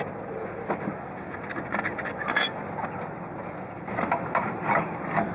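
Light metallic clicks and clinks of a steel C-clamp and brake caliper being handled as the clamp comes off the caliper, with a sharper clank about two and a half seconds in and a few more clinks near the end.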